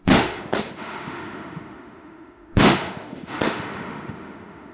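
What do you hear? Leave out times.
A Pirotecnia El Gato 'Sonora' 25-shot salute cake firing: sharp bangs of salute shells bursting in the air, each trailing off in an echo.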